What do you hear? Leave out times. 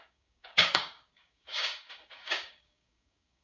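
A Nerf Zombie Strike Doominator spring blaster firing one dart.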